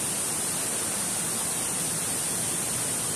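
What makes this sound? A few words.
rain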